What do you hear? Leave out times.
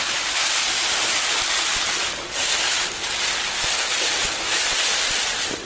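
Thin plastic shopping bags crinkling and rustling as a kitten burrows and wriggles inside them, in irregular spells with short quieter gaps between.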